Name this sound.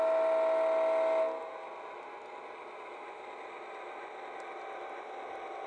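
model train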